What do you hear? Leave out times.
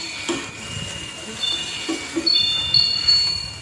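Chimes ringing over and over in light, high notes at a few fixed pitches. Beneath them, eggplant omelettes sizzle faintly in oil, and a spatula clinks now and then against the stainless pan.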